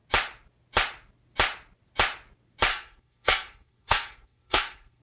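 A belt whipping down in a spanking, eight sharp lashes at an even pace of about three every two seconds.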